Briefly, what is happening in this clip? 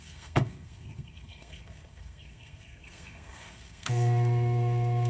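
A few light knocks as a steel axe head is handled.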